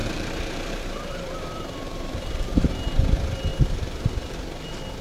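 Small flatbed truck's engine running with its reversing alarm sounding a steady series of faint short beeps; a few low thumps around the middle.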